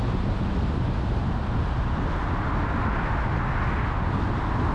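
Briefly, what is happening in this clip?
Steady road noise of a car driving, low tyre rumble with wind buffeting the microphone.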